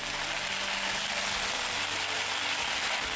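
Bok choy sizzling in hot oil in a wok as it is stir-fried and turned with a wooden spatula, with a steady faint low hum beneath.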